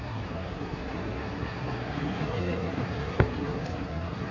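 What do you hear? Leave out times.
City street traffic, a steady hum.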